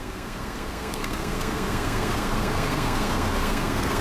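Steady hiss of background noise with no distinct source, growing gradually louder, with a few faint clicks about a second in.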